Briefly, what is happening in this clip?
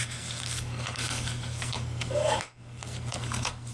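Paper inserts, a plastic Blu-ray case and its cardboard slipcover being handled: a string of short rustles, scrapes and slides.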